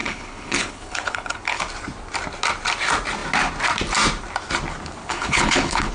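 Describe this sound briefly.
Clear plastic clamshell blister pack crackling and creaking as it is pried at by hand and cut with a fixed-blade knife.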